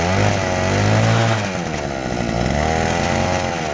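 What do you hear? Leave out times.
Earthquake Dually 52cc two-stroke earth auger engine running.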